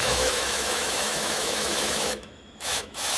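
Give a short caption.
Cordless battery ratchet running a bolt out of a pneumatic valve bracket: a couple of clicks as the socket goes onto the bolt.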